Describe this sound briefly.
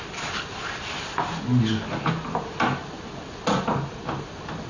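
Small clicks, taps and rustling from hands and a tool working plastic parts and a wiring connector inside a car door.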